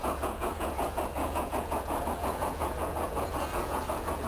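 Electric model train running along its track: a steady motor hum under a fast, even pulsing of the wheels and drive.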